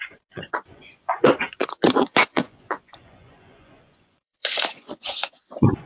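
Scattered clicks and knocks from someone walking up to a podium and settling in, with a short rustle about four and a half seconds in and a dull thump about a second later.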